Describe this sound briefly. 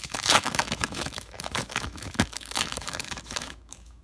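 Foil wrapper of a Topps trading-card pack being torn open and crinkled.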